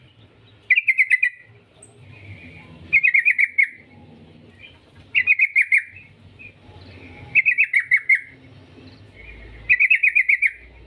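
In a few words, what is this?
bulbul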